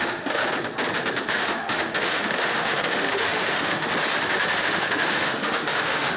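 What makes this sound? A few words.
firecrackers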